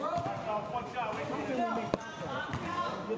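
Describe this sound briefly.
Indistinct chatter of several voices in a gymnasium, with a basketball bouncing on the hardwood floor at the free-throw line.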